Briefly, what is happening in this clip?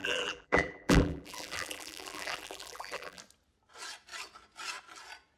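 Chamber pots and bowls being handled: a quick string of splashes, pours, clunks and knocks.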